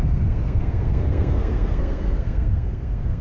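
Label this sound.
ocean waves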